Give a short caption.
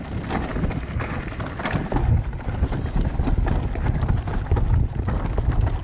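Mountain bike ridden down a rough, rocky trail: steady wind buffeting on the helmet camera's microphone, swelling and dropping with speed, over tyres on dirt and stones and the bike rattling and knocking across bumps.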